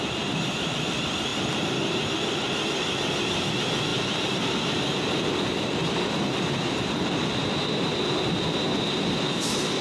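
London Midland Class 350 electric multiple unit moving slowly through the station, a steady rumbling noise, with a brief hiss near the end.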